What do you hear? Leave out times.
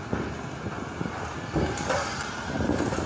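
Motor vehicle engine noise from the street and the demolition site, running steadily.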